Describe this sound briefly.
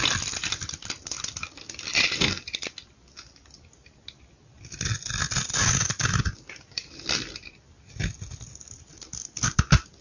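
A snap-off utility-knife blade cutting and scraping a grid-scored bar of dried soap, so that small soap cubes crunch and crumble off.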